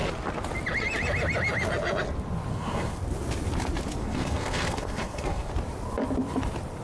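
A horse whinnies once with a quavering trill, about a second in. Several sharp knocks follow near the end.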